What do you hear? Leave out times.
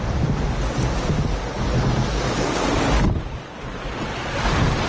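Rushing, churning river water of a small rapid heard close beside a canoe, with wind buffeting the microphone.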